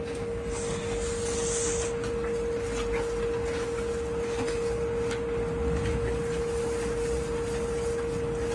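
A steady hum holding one unwavering mid-pitched tone, over a low rumble, with faint soft crunches of a pony chewing hay.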